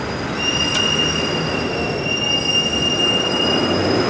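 A steady, high-pitched squeal lasting about three seconds, from the wheels of a loaded hand pallet jack being pushed across concrete, over a steady background din.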